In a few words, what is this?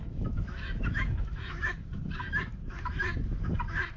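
guinea fowl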